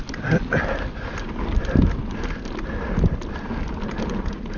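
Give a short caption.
Mountain bike being ridden over a rough dirt trail: tyres rolling over dirt with frequent clattering knocks and rattles from the bike, and wind buffeting the microphone.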